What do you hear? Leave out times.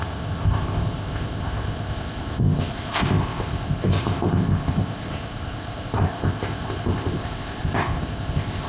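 Kittens making irregular soft thumps and knocks as they jump on and off a cat tree and scamper across the floor, over a steady low hum.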